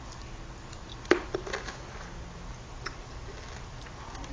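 Mostly near silence with one sharp click a little over a second in, then a few fainter clicks: a small green lime being bitten into and chewed.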